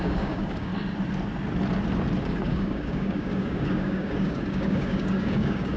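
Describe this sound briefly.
Toyota 79 Series LandCruiser driving on a gravel road, heard from inside the cab: a steady engine drone with tyre and road rumble.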